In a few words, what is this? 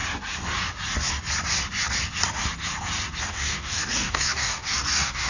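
chalkboard eraser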